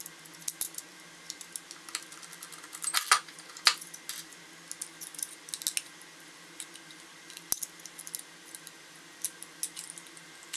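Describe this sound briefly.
Small screwdriver, screws and metal drive parts clicking and tapping as a 2.5-inch laptop hard drive is unscrewed and taken apart with a T4 Torx driver: irregular light metallic clicks and ticks, a few of them sharper and louder.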